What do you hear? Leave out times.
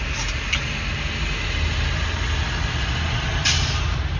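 A vehicle engine running steadily with a low rumble.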